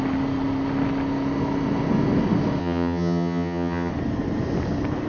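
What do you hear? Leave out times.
Motorcycle engine running at a steady cruise, a constant hum over wind and road noise on the moving bike.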